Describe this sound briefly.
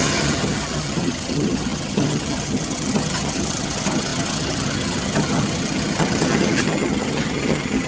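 Diesel dump truck engines running steadily: a Mitsubishi Fuso Canter, and an Isuzu Elf with its bed raised to tip.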